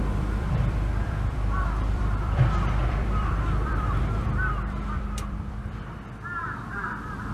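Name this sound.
animal calls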